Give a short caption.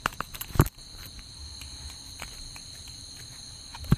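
Steady high-pitched chirring of night insects such as crickets, with scattered scuffs and taps on a dirt path from someone moving and working a snake hook, two sharper taps standing out.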